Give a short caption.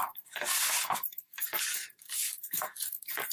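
A wadded paper towel rubbed and pressed over a glued paper cut-out on a card album cover, making irregular scuffing, crinkling strokes with brief pauses between them.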